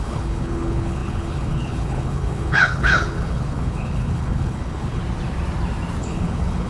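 Two short, harsh caws from a crow in quick succession, about three seconds in.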